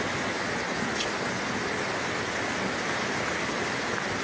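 Muddy floodwater from a swollen mountain stream rushing down a street: a loud, steady roar of water.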